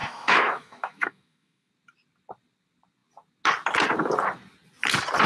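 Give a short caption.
Pages of a 1940s LIFE magazine being turned by hand.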